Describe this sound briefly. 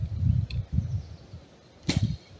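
Handling of a recurve bow and arrow while the next arrow is readied.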